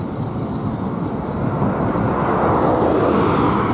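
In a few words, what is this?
traffic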